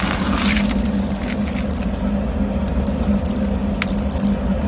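A machine runs with a steady hum and low rumble. Over it come a dry rattling and scraping and scattered small clicks as green coffee beans are handled.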